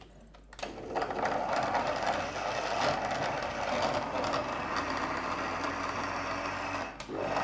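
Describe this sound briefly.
Electric mixer-grinder with a steel jar grinding slices of white bread into crumbs.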